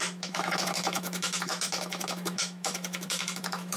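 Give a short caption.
Kitchen knife chopping and crushing garlic cloves on a wooden cutting board.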